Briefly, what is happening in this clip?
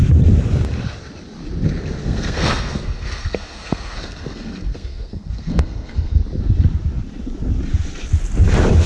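Skis scraping and swishing over packed snow in a series of turns, each turn a loud hissing swoosh, under heavy wind buffeting on the camera microphone.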